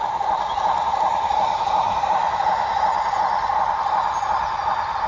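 O gauge model pannier tank locomotive running along garden track with its autocoach: a steady whine from the motor and gears with the wheels rolling on the rails. It grows louder as the train passes close and eases off near the end as it draws away.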